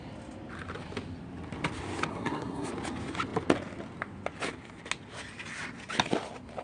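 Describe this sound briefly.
Plastic blister packaging of a J-B Weld twin-tube epoxy pack crinkling as it is handled and opened, with sharp snaps of the plastic.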